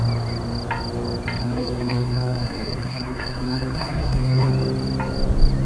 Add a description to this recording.
Herrlicher Blick in die Große Ebene; Zirpen der Grillen; Motorenlärm eines Kleinflugzeugs